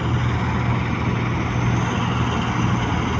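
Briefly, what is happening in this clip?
New Holland combine harvester running steadily while harvesting wheat: a constant low engine drone with machine noise from the threshing works, growing louder as the combine comes closer.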